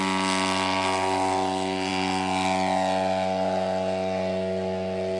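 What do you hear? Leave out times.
Engine of a 40% scale radio-controlled Piper Pawnee model.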